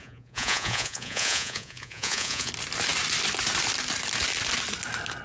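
Small clear plastic zip bags of square resin diamond-painting drills crinkling as they are handled and moved about, with a short pause just under half a second in.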